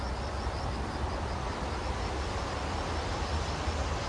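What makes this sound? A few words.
insect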